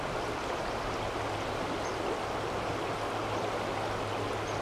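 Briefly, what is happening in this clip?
Mountain stream rushing over rocks, a steady, even wash of water.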